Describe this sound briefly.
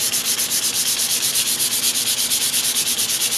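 Walnut rifle stock being wet-sanded by hand with 180-grit wet-or-dry sandpaper and Tru Oil gunstock finish. The paper rasps in rapid, even back-and-forth strokes as it cuts the wood into a slurry of wood dust and oil that fills the open grain.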